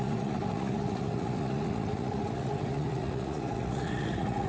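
Golfstream (Parsun) T8 BM 8-horsepower two-stroke outboard motor running at a steady speed as it pushes the boat across the water.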